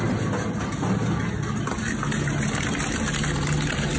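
Twin-shaft industrial shredder running steadily, its hooked rotor blades grinding and tearing apart small metal tanks with a continuous low hum and crunching.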